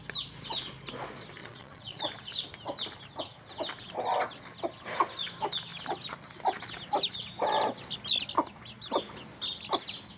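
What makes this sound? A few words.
chick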